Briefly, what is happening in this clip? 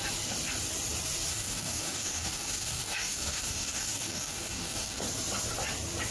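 Chopped onions and spice powders sizzling in hot oil in a nonstick pot while a wooden spatula stirs them, with a steady hiss and scattered knocks and scrapes of the spatula against the pan.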